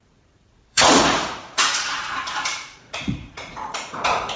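Home-made PVC compressed air cannon with a sprinkler-valve release firing at 90 PSI: one sharp, very loud bang about half a second in that rings away briefly. A second bang follows about a second later, then a run of lighter knocks and clatters.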